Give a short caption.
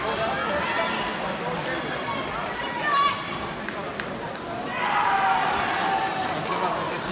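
Indistinct voices shouting and calling in a sports hall during a taekwon-do sparring bout.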